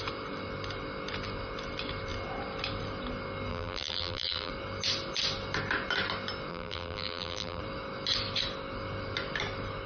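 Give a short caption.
Steel spoon spreading garlic butter onto bread slices on a paper plate: scattered scrapes and sharp clicks of the spoon against the bread and plate, coming in small clusters, over a faint steady hum.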